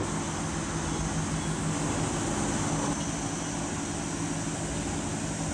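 Steady low drone of a large oil/chemical tanker's engines carrying across the water, with the last of its whistle blast fading at the very start.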